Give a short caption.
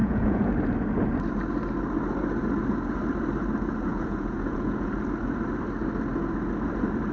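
Bass boat's outboard motor running steadily under way, with water and wind noise over it.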